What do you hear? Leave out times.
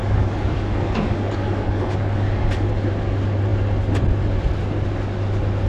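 Electric bucket hoist on a building site running with a steady low hum as it lifts a bucket of concrete, with scattered knocks and clanks.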